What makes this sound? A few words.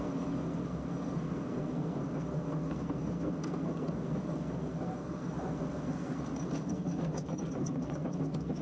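excavator engine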